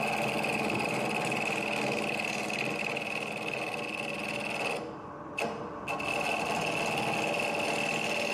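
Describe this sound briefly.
Wood lathe with a turning tool cutting into a spinning wood blank.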